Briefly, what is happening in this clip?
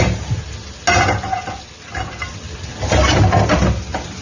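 Chicken pieces and onions sizzling in a non-stick frying pan on a gas burner.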